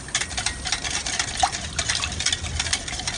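Wire whisk beating a thin soy sauce and cornstarch sauce in a glass bowl: rapid, irregular light clicks of the wires against the glass, with a faint splash of liquid.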